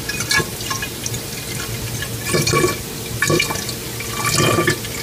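Liquor being poured from a bottle through a plastic funnel into an empty glass wine bottle: a few short, irregular gurgles and drips, mostly in the second half.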